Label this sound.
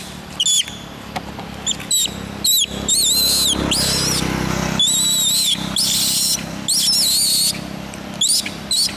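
monkey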